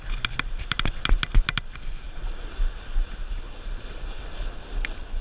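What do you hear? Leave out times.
Sea surf washing over shoreline rocks, with wind buffeting the microphone.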